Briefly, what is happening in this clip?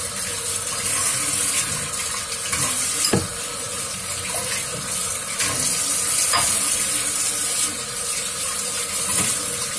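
Kitchen tap running steadily into a stainless steel sink while plastic dishes are rinsed and rubbed under the stream. A few brief knocks come as the dishes are handled.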